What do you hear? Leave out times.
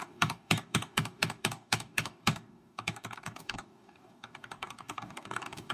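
A4Tech Bloody S87 Energy mechanical keyboard being typed on, with its silent red linear switches (BLMS Red Plus) in a silicone-damped case.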